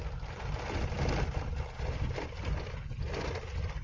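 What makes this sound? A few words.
road noise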